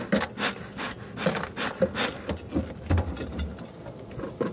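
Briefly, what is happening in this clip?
A beehive being opened.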